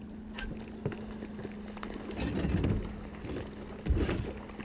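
Water slapping and splashing around a small boat, over a steady low hum. The splashing is loudest twice, about two and a half and four seconds in.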